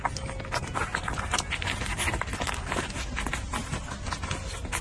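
Four-week-old puppies suckling at their mother's teats: faint, irregular wet clicks and smacks, several a second.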